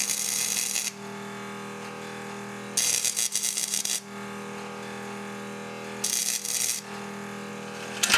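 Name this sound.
arc welder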